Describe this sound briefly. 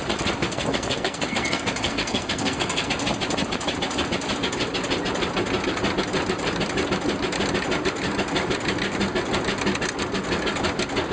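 Baker steam traction engine working under load as it pulls a gang plow, heard close up from the footplate: a loud, steady, rapid mechanical beat that runs on without a break.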